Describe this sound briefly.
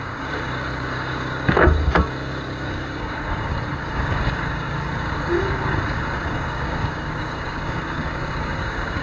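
TVS Apache RTR 180's single-cylinder engine running steadily at road speed, heard from on the bike with road and wind noise.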